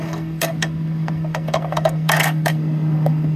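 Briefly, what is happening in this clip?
Scattered light metallic clicks and clinks of pliers and hand tools fitting a retaining clip onto the spring-loaded pivot shaft of a metal cutter's arm, over a steady low hum.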